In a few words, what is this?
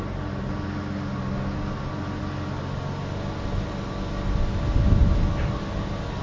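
engine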